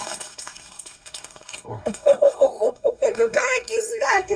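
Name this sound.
candy wrapper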